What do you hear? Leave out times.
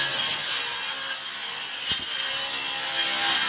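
Circular table saw ripping wooden poles in a timber mill, cut after cut. The sound drops briefly a few times between cuts.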